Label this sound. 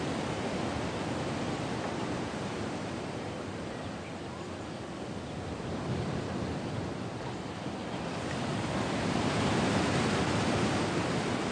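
ocean waves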